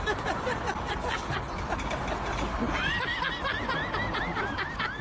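A person laughing in quick, high-pitched giggles from about three seconds in, over scattered knocks and rattles.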